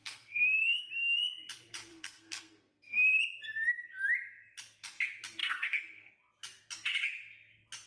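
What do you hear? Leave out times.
White-rumped shama singing in bursts.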